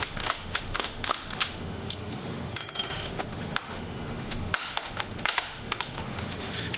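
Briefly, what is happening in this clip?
Phillips screwdriver loosening the screws of a plastic laptop's bottom access covers, with the covers being prised up by hand: a run of small sharp clicks and ticks over low handling rumble.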